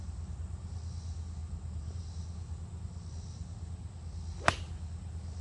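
Golf iron striking the ball off the fairway grass: one short, sharp click about four and a half seconds in.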